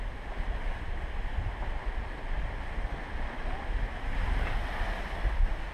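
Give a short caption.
Open-sea waves and wind rushing past a sailing catamaran under way.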